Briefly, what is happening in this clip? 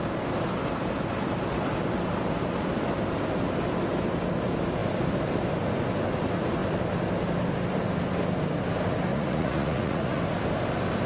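Several Nuffield tractors pulling trailed Dronningborg combine harvesters, running steadily while harvesting wheat: engines and threshing machinery together.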